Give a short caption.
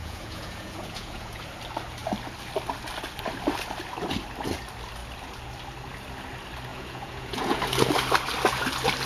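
A small forest stream trickling steadily over stones.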